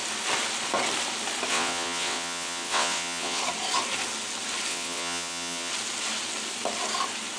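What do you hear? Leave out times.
Chicken, bell peppers, onion and scallions sizzling in oil in a frying pan, nearly cooked, with a metal spoon scraping and clicking against the pan as they are stirred.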